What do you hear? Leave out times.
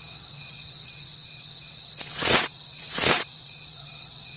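Crickets chirring steadily in a night-time chorus, with a fast, even pulse.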